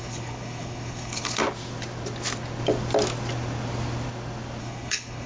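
A few small clicks and taps, with a short rustle near the end, from a hot glue gun and artificial maple leaves being handled, over a steady low hum.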